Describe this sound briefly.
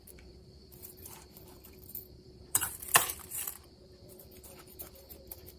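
A metal spoon stirring raw rice in an enamel bowl, scraping and clinking against the bowl in short scattered bursts, with a few sharper clinks among them.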